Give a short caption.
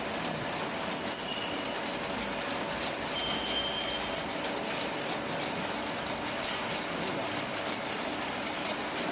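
Automatic oil-filling line running: a chain conveyor carrying metal oil tins, with a steady mechanical hum and rattle.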